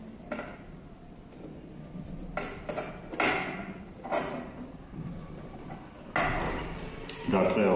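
Small metallic clicks and short scrapes as a fretsaw blade is fitted and clamped into the frame at the handle end, a few sharp clicks spread out, with a louder clatter of handling near the end.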